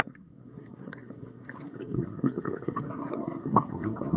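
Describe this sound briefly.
Water sound heard by an iPhone's microphone sealed inside a waterproof case under a swimming pool's surface: a muffled, gurgling rumble that swells and pulses.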